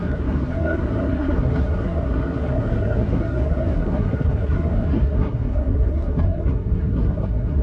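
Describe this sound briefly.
Hakone Tozan Railway Moha 2 electric railcar running, heard from inside the cab: a steady rumble of wheels on rail with a held, even-pitched whine over it, while the car passes through a tunnel.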